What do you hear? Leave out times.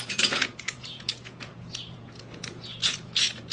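Light metallic clinks and clicks of hand tools and bolt hardware being handled.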